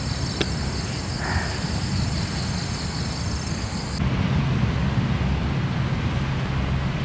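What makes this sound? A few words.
insects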